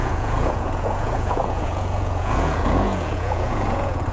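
KTM 390 Adventure's single-cylinder engine running steadily under throttle, its pitch dipping and picking up again about three seconds in.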